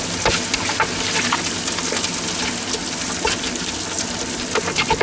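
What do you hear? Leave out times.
Oil and tomato paste sizzling in a cast-iron Dutch oven while a spoon scoops the fried onions out, clicking and scraping against the pot and bowl several times.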